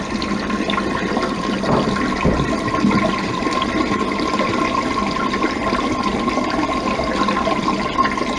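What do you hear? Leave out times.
Wash water draining from a portable non-electric washing machine through its plastic drain hose into a stainless steel kitchen sink, a steady running and splashing.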